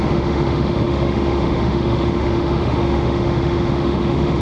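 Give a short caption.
Single-engine propeller aircraft in flight, heard from inside the cockpit: the engine and propeller drone steadily with a strong held hum, over a haze of airflow noise, without change in power.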